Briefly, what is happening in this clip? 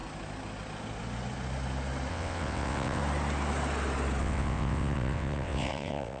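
Performance-car engines heard up close in a string of short clips. First a Brabus 850 6.0 biturbo V8 runs at low revs.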